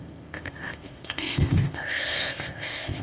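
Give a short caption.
Close-miked handling of panipuri and utensils.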